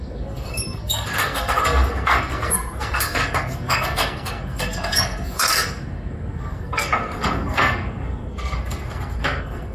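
Metal gate latch rattling and clanking in an irregular run of knocks as a baby monkey tugs and fiddles at it, with two sharper, louder clanks in the second half.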